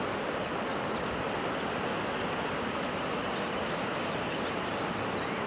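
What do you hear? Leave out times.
Steady rushing noise.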